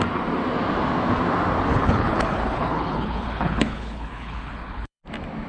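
Road traffic: a motor vehicle passing, its tyre and engine noise swelling to a peak about one and a half seconds in and then fading. The sound cuts out completely for a moment near the end.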